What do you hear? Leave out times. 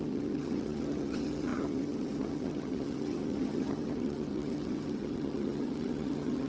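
A fishing boat's twin engines running steadily: an even, unbroken drone.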